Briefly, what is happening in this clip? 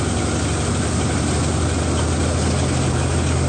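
Electrolux Turbo 15 kg top-loading washing machine in its spin cycle, the basket whirling at speed with a steady low hum from motor and drum.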